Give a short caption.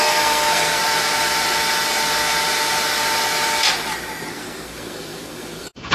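Panasonic low-noise hair dryer running: a steady rush of air with a thin whine on top, broken by a few brief dropouts.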